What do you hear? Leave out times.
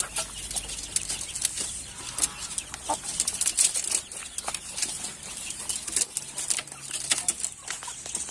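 Domestic chickens pecking feed from a plastic bowl: a busy run of sharp beak taps, with short clucks now and then.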